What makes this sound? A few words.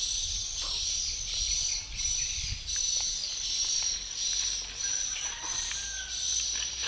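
animal calls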